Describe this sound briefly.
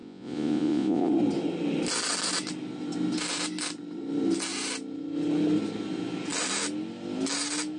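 Lincoln PowerMIG 210 MIG welder running 0.035 wire at 18 volts, tack-welding a steel fitting onto a hydraulic cylinder tube.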